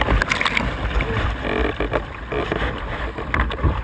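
Whitewater rushing and splashing over a kayak and its deck-mounted camera while the boat runs a rapid, with a low rumbling buffeting on the microphone. It is loudest in the first couple of seconds and eases after that.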